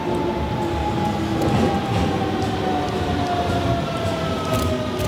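A JR Central 373 series electric multiple unit, nine cars long, running through a station without stopping. It gives a steady rumble with a high whine that slowly falls in pitch as it draws near, and a few sharp clicks near the end as the front car passes close.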